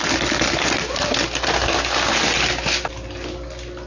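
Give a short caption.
Plastic packet of grated coconut crinkling as it is squeezed and shaken out into a pot.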